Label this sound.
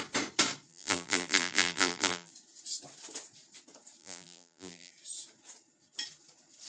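drywall fastening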